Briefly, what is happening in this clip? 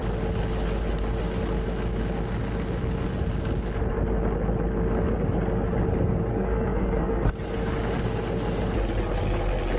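Prototype battery-electric rail cart riding along old rails: a steady motor hum over the rumble of its wheels on the track.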